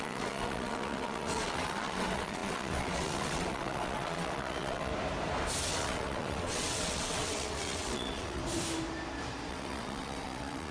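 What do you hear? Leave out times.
R46 subway train pulling into a station and braking to a stop. Its motor whine falls steadily in pitch.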